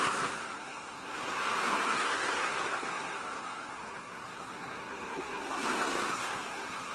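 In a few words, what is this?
sea waves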